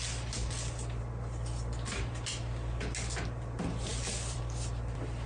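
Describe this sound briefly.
A plastic mailer bag rustling and crinkling as it is cut open with scissors, with scattered knocks and clicks as the package and a cardboard box are handled on a tabletop. A steady low hum runs underneath.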